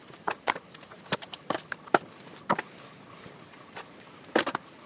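Scattered light clicks and knocks of small items being picked up and set down as a wooden workbench is cleared, about a dozen at irregular intervals.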